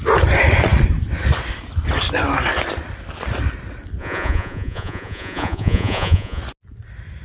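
A hiker's footsteps on a rocky trail and heavy breathing on a steep uphill climb, with a low wind rumble on the microphone. The sound drops out suddenly to near silence about a second before the end.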